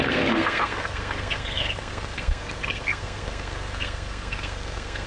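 A loud, harsh, rasping burst of just under a second near the start, then faint scattered bird chirps over the steady hum and hiss of an early sound-film track.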